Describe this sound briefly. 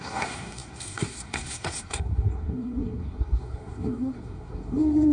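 Hands slapping and kneading minced meat on a wooden chopping block.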